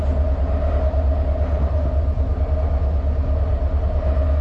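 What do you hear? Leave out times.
BART rapid-transit train heard from inside the car while running at speed.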